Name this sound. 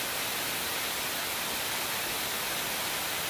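static noise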